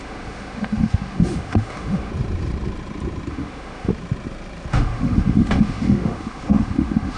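A Peugeot saloon pulling up and stopping on cobblestones, with a sharp click about one and a half seconds in and another just after five as its door is opened and shut, among nearby voices.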